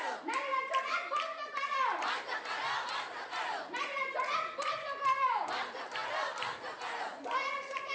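A crowd of women chanting protest slogans, led through a handheld microphone, with hand clapping. The chant comes in repeated phrases, each ending on a falling pitch.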